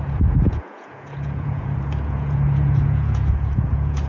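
Hoofbeats of a horse moving around a dirt riding arena, faint under a steady low hum. A few loud thumps come about half a second in, then the sound cuts out briefly for about half a second before the hum returns.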